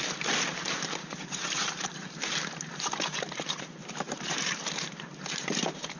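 Wet kelp fronds rustling and slapping as hands push them aside and lift them off rocks, with many short crackles and clicks.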